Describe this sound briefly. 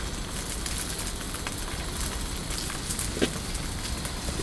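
An egg frying in a small pan on a camp stove, a steady sizzle with scattered crackles and pops, while chopsticks stir it into a rough scramble.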